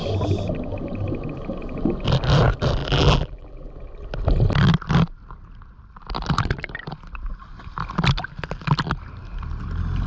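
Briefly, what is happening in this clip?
Water sloshing and splashing in uneven surges around the camera at the sea surface.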